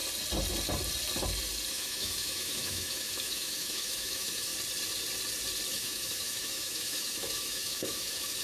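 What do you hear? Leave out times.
Food frying and sizzling in a pan, with a steady hiss, and a utensil stirring it that knocks against the pan a few times: a cluster of knocks early on.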